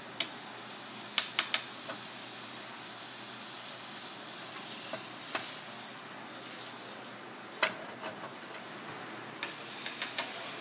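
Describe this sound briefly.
Hot oil sizzling in a small cast-iron pan on a gas burner.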